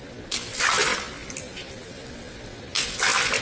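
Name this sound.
water balloon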